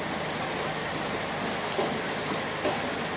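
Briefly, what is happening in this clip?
Express 51 passenger train rolling slowly past a station platform, heard through an open carriage window.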